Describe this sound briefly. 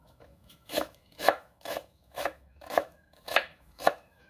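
Kitchen knife chopping a red onion on a wooden chopping board.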